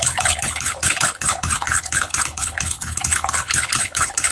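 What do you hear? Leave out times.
Three raw eggs being beaten by hand in a glass mixing bowl: rapid, steady clicking of the utensil against the glass.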